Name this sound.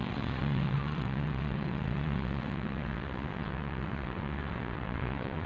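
engine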